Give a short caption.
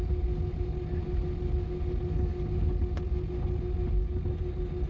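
Airliner cabin noise while taxiing: the jet engines' steady whine over a low rumble, heard through the cabin.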